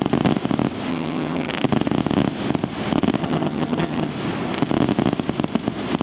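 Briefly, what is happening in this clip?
Fireworks display of low fountains and rising comets going off continuously: a loud, dense crackle of rapid pops and sharp cracks with no let-up.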